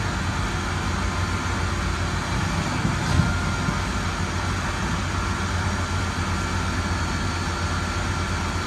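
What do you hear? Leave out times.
Small blower fan of an inflatable costume running steadily, a constant low hum with a faint whine.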